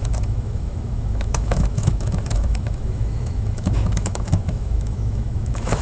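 Typing on a computer keyboard: keystrokes in short runs with brief pauses, over a low steady hum.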